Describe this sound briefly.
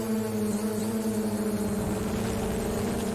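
DJI Mavic Pro quadcopter's propellers whining loudly and steadily close to the microphone, the pitch wavering now and then as the drone manoeuvres and descends.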